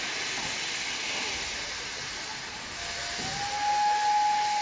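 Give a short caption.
DR class 44 three-cylinder steam locomotive hissing steadily as it vents steam.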